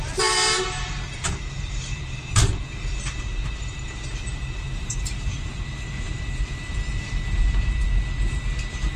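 A diesel locomotive horn gives one short blast about half a second in, over the steady low rumble of the locomotive's engine heard from inside the cab. A single sharp knock follows a couple of seconds later.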